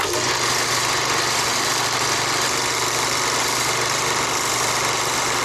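Vintage cine film mechanism running with a steady mechanical whir and a low hum. It starts with a click.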